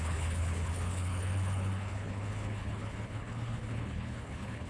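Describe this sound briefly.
Heavy diesel truck engine running loudly close by, with a steady low hum whose pitch drifts slowly down.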